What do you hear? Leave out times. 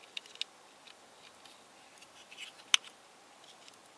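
Scattered small plastic clicks and ticks as a screw is driven with a screwdriver into the plastic core of a Square-2 twisty puzzle.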